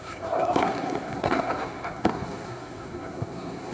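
A tennis ball struck back and forth with racquets in a rally: a few sharp pops, four in all, under a faint murmur.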